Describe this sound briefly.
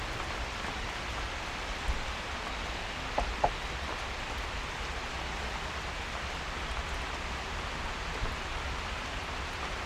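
Heavy rain pouring steadily, heard from under a roofed shelter, with a few louder drips now and then.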